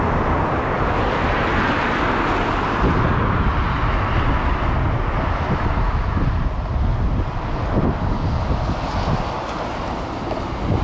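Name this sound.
wind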